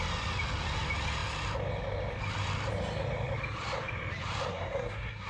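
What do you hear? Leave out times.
Electric gear motors of a hobby RC excavator whining in short start-stop spells as its arm, boom and tracks are worked, with a few louder, harsher bursts between them.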